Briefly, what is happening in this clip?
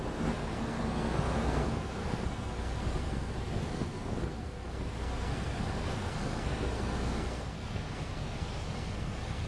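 Wind buffeting the microphone on the deck of a moving ferry, over the steady drone of the ship's engines and the rush of its wake.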